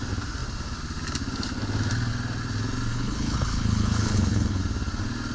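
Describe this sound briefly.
ATV engine running as the quad rides along a dirt trail at low speed, its note rising and falling slightly with the throttle.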